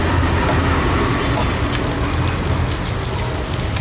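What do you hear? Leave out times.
Soft crackling and rustling as hands handle a hot glue gun and a small ribbon bow.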